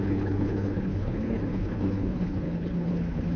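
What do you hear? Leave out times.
Kenworth bed truck's diesel engine running hard under load as the truck shoves a wrecked car across the dirt, its pitch shifting a few times.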